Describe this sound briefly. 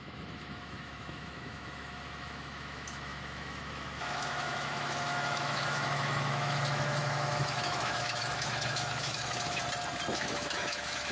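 Massey Ferguson tractor engine working steadily under load while pulling a combination cultivator through dry soil.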